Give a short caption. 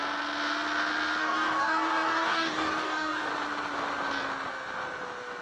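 Yamaha R6 sport bike's inline-four engine under a rider's lapping, heard from the handlebars with wind rush over the microphone. The revs fall while braking into corners and climb while accelerating out.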